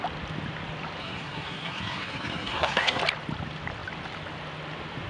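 Shallow tidal water lapping and rippling close to the microphone, with a short crackling splash of a small wave about two and a half seconds in.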